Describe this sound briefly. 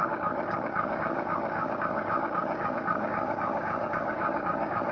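Large-scale 3D-printed Class 34GE model diesel locomotive running steadily while it pulls against a drawbar-pull scale on a dyno test, its drive under load.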